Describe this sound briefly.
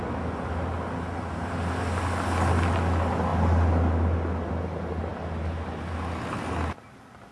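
Eurocopter EC135 twin-turbine rescue helicopter running on the ground: a loud steady rush of turbine and rotor noise over a low hum.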